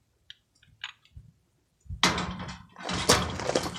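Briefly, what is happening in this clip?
Sheet-metal panels of a roll-out chicken nesting box scraping and rattling as they are fitted together by hand. A few faint clicks come first.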